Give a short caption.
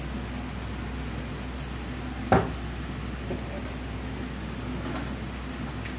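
Steady drone of kitchen ventilation with a low hum, broken by a handful of sharp clinks of ceramic bowls and utensils as broth is served from a wok into the bowls.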